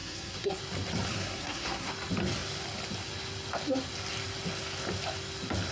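A spoon stirring and scraping sauce in a frying pan, with a faint sizzle of food cooking, scattered taps of the spoon against the pan, and a steady hum underneath.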